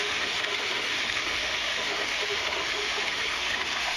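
Steady rush of water pouring into an aquaponics tank as it fills.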